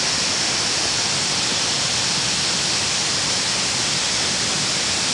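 Steady, even outdoor background hiss. Near the end there is a brief high-pitched call.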